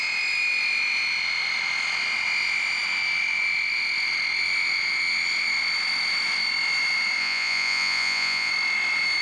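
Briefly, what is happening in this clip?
Vickers Viscount's Rolls-Royce Dart turboprop engines running as the airliner taxis, giving a loud, steady high-pitched whine.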